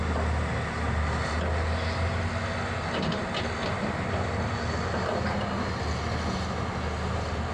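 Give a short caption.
Caterpillar 320D excavator's diesel engine running steadily under load as it digs, with a deep hum and a few sharp clanks.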